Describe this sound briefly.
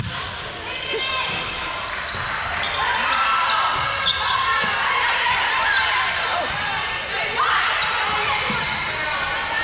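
Indoor volleyball rally: the ball struck and landing again and again, sneakers squeaking on the hardwood floor, and players and spectators calling out throughout, all echoing in the gym.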